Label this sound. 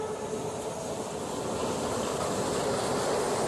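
steam locomotive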